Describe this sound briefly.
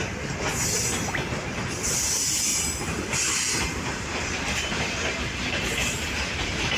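Freight tank cars rolling past at speed, their wheels clattering over the rail joints in a steady rumble.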